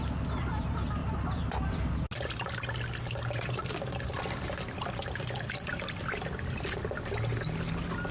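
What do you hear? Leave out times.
Water sloshing and trickling in a metal pot as fish is washed by hand.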